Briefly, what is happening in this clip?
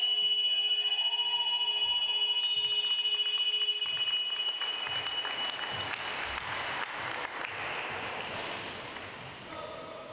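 Basketball being dribbled on a hard court, with players' and crowd voices.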